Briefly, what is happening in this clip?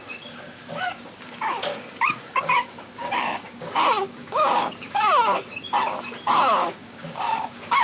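Pekingese puppies whimpering and yipping.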